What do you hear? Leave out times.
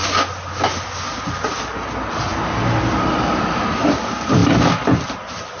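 Woven plastic sack being cut open with scissors and pulled apart: snips, crackling rustles of the stiff sacking and scattered clicks and knocks, with a faint steady hum behind.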